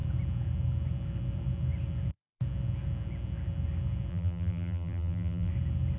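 Steady low rumble of outdoor ambience on a nest-camera microphone, with a faint steady hum and faint, scattered bird calls above it. The audio cuts out completely for a moment about two seconds in.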